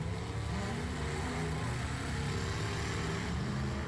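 Several demolition derby car engines running and revving together, loud, their pitch rising and falling.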